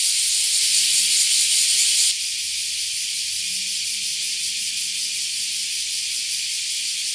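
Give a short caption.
A dense chorus of Japanese cicadas, bear cicadas (kumazemi) and oily cicadas (aburazemi), buzzing continuously in a high-pitched, rapidly pulsing drone.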